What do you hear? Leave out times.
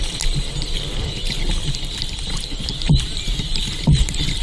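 Wooden paddle strokes in seawater beside a sit-on-top kayak.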